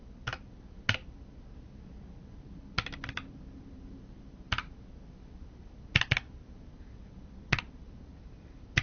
Sound effects > Objects / House appliances
Isolated key presses on a PC keyboard
I recorded the sounds of my PC's keyboard because I needed them for the UI in my game. I think they sound quite nice! I just cut some of the silence between the clicks. Otherwise, the audio hasn't been edited at all.
keys, computer, keyboard, typing